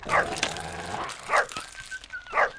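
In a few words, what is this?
dog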